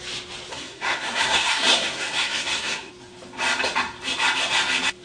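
A small band-sawn wood block rubbed back and forth by hand on a sheet of 220-grit sandpaper, in two spells of quick rasping strokes, the second starting about three and a half seconds in. This is a light sanding to take the burrs off the edges left by the blade.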